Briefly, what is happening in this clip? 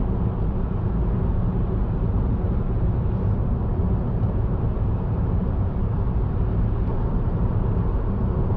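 Steady low rumble of road and engine noise from a vehicle driving at an even pace.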